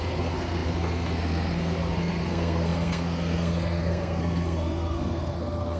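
Kubota DC-105X combine harvester running steadily as it cuts and threshes rice, a loud, even drone from its diesel engine and threshing gear, with one brief click about two and a half seconds in.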